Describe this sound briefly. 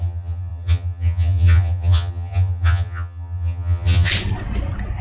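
Scattered sharp clicks and crackles of fingers and a plastic pry tool working glued lithium-polymer battery cells loose in an opened MacBook Pro Retina's aluminium case.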